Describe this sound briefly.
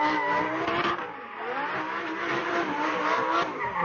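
Lamborghini doing a smoky burnout, its engine revving up and down again and again while the rear tyres squeal and spin on the pavement.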